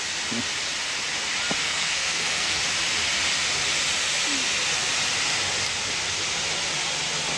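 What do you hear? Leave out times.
Steam locomotive venting steam in a loud, steady hiss.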